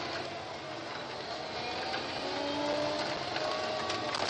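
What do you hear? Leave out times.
Cab noise of a Komatsu WA800 wheel loader at work: its diesel engine running steadily under a clattering rattle.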